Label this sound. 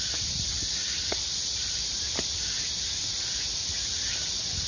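forest ambience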